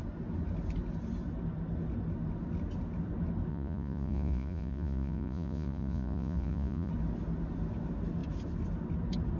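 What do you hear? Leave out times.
A steady low rumble.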